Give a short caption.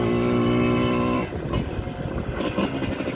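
Off-road dirt bike engine under way, its revs climbing and falling again and again as the throttle opens and closes, with a few sudden drops in pitch.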